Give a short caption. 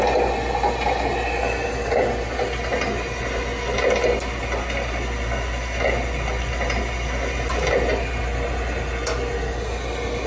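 Light handling noise.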